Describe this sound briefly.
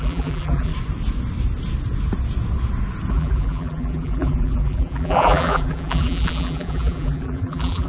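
A steady, high-pitched buzzing of insects.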